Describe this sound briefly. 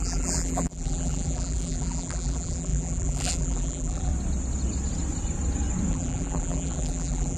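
Crickets chirring in a steady, continuous high-pitched drone, over a low steady rumble.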